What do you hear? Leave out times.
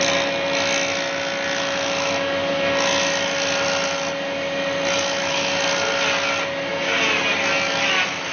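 Combination woodworking machine's jointer running with a steady motor and cutterhead hum, while a wooden board is fed across the cutter in several passes; the rasping cutting noise swells and fades with each pass.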